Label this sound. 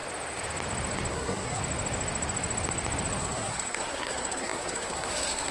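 insects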